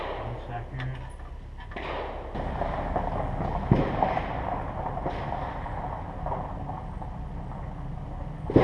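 A single shot from an M1 Garand .30-06 rifle near the end, loud and sudden with a ringing echo after it. Before it come a few faint clicks and knocks of the rifle being handled.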